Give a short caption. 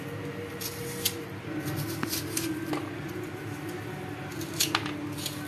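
Vegetable peeler scraping the brown skin off a piece of fresh coconut meat.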